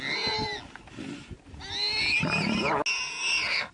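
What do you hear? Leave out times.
Loud, high-pitched squealing cries, about four in a row, with a low growl underneath, from a lioness, a spotted hyena and the warthog they are pulling between them.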